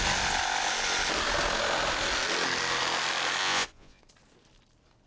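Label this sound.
reciprocating saw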